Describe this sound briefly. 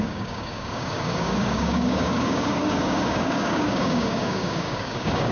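Peterbilt 310 garbage truck's diesel engine idling and revving hard in two long swells, with a sharp knock in between.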